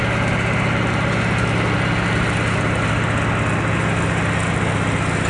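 Hinomoto E230 diesel tractor engine running steadily under load, driving a rear PTO shredder through grass: an even engine drone under the shredder's noise.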